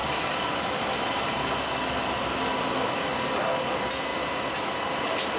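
Steady rushing of a fire hose spraying water onto a burning pile of pallets, with a fire truck's engine running steadily underneath. A few sharp crackles come from the fire about three and a half to five seconds in.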